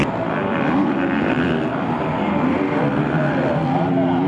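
Motocross race bike engines revving up and down as the bikes go round the dirt track.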